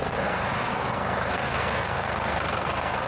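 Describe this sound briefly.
Helibras HM-1 Pantera twin-turbine military helicopter hovering low, its rotor and turbines running steadily.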